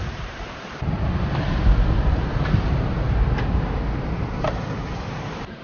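Wind buffeting the microphone: a loud, even rushing noise, heaviest in the low end, that starts suddenly about half a second in and stops suddenly shortly before the end.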